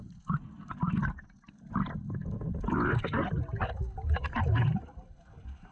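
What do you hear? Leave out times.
Sea water sloshing and splashing at the surface.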